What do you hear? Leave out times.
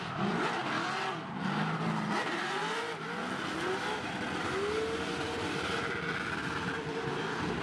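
Drift cars on track, their engines revving up and down over and over as the drivers work the throttle through a slide, over the noise of tyres sliding and smoking on the asphalt.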